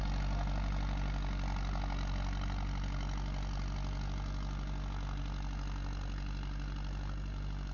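Massey Ferguson 440 4x4 tractor's diesel engine running steadily under load while ploughing, a constant low drone that slowly fades as the tractor pulls away.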